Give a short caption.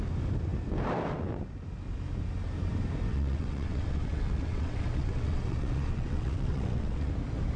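Wind rushing over a helmet-mounted microphone while riding a BMW R 1200 RT. The motorcycle's boxer-twin engine runs with a steady low drone underneath.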